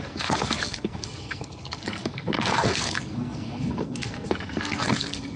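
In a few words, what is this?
oars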